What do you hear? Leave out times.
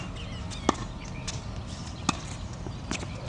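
Tennis balls struck by rackets and bouncing on a hard court.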